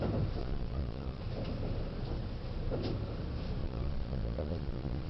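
Interior running noise of a Limited Express Azusa train in motion: a steady low rumble of wheels on the rails, with a brief click about three seconds in.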